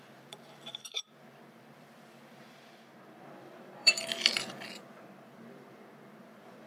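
Metal egg-separator spoon clinking against a glass mixing bowl while scooping up an egg yolk: a few light taps about half a second in, then a louder cluster of ringing clinks about four seconds in.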